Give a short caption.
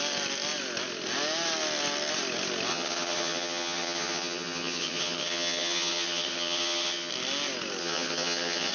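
Two-stroke chainsaw carving into a log. Its engine pitch rises and falls over and over as the throttle is opened, the chain bites into the wood, and the throttle is eased off again.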